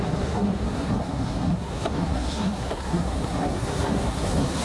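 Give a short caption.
BR Standard Class 5MT two-cylinder steam locomotive working hard under load, its exhaust beats quickening as it gathers speed, with steam hissing.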